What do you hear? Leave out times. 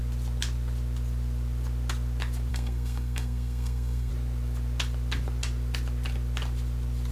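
Tarot deck being shuffled by hand: scattered soft clicks and taps of the cards.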